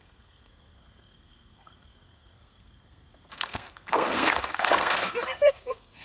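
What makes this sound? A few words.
water splash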